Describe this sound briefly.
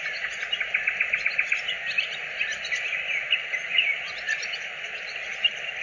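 Nightingale singing.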